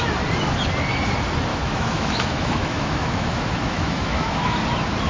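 Steady low background rumble of an outdoor enclosure, with faint short high-pitched calls scattered through it and a single light tick about two seconds in.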